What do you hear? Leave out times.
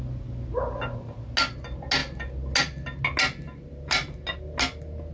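Steel pry bars (tire-iron ends) working a main bearing cap loose from an LS engine block.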